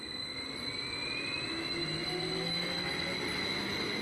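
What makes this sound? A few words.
electric train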